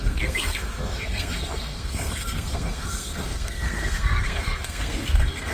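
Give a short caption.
Several small birds calling in a series of short, quick chirps.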